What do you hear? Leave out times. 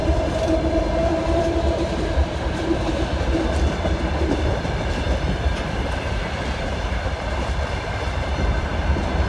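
Freight train's wagons rolling past close by: a steady rumble with the clickety-clack of wheels over rail joints.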